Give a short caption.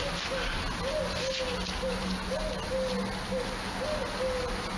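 A pigeon cooing: a low phrase that rises and falls, repeated over and over.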